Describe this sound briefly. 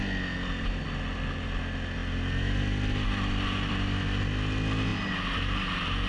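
Yamaha Grizzly 700 ATV fitted with tracks, its single-cylinder four-stroke engine running under throttle while driving through snow. Its pitch rises and falls as the rider speeds up and eases off, dropping back a few times.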